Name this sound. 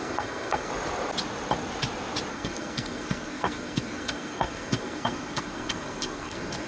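clicks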